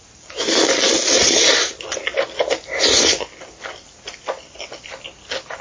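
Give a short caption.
Close-up eating sounds of cold naengmyeon noodles in spicy red sauce.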